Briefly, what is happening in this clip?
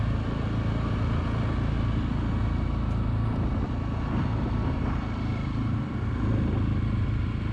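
ATV engine running as the quad rides along a dirt trail, its note rising and falling a little with the throttle.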